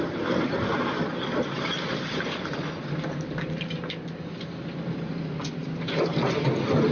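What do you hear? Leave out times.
Heavy diesel machinery at work, an excavator loading a tipper truck.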